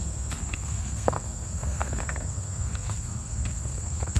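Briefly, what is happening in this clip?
Rocks being set down and pushed onto the edge of a black plastic sheet to anchor it to the ground.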